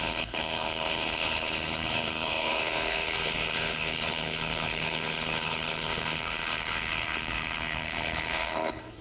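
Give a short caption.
TIG welding arc on the Ford transmission's aluminium case, a steady buzzing hum.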